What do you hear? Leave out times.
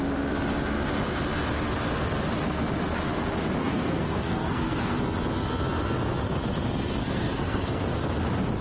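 Kawasaki Ninja 400's parallel-twin engine running hard at racing speed, its pitch rising and falling as the revs change through the corners, under heavy wind rush on the bike-mounted microphone.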